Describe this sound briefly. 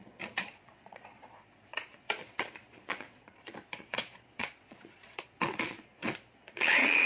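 Plastic knocks and clatter as the lid and motor head of a Kiwi electric food chopper are fitted onto its jug.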